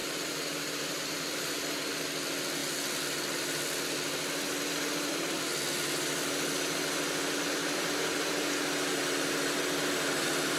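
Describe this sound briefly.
Kubota MZ755 tractor's diesel engine running steadily as it works across the field, growing gradually louder as it comes closer.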